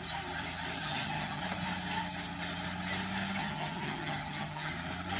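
Caterpillar D6R crawler bulldozer's diesel engine running steadily under load as it pushes a blade-full of soil and gravel, its note lifting slightly about three and a half seconds in and again near the end.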